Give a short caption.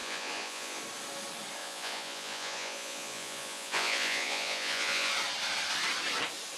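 2002 Numatic Henry HVR200 canister vacuum cleaner running steadily on its single-fan motor.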